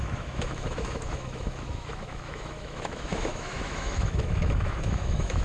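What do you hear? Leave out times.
A KTM 400 EXC enduro bike's 400 cc four-stroke single-cylinder engine running under way, its pitch rising and falling with the throttle.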